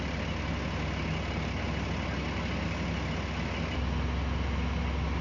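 Large truck engine idling steadily, a low hum with an even background rush, stepping up in level about four seconds in.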